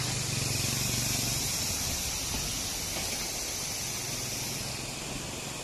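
River water rushing through a barrage gate and spilling over its steel beam into churning white water: a loud, steady rush.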